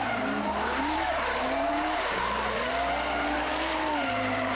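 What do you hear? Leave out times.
Drift cars sliding through a corner: engines revving hard, their pitch repeatedly rising and falling as the throttle is worked, over continuous tyre screech.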